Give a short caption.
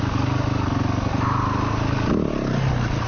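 Yamaha WR450F's single-cylinder four-stroke engine running under a rider on an off-road trail, its revs rising and falling with the throttle. Scattered knocks and clatter come through from the bike over rough ground.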